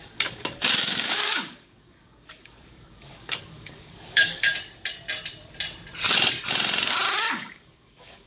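Impact wrench hammering on wheel lug nuts in two bursts of about a second, each ending with the motor spinning down, as the nuts are loosened to take off the tire. Light metal clanks between the bursts.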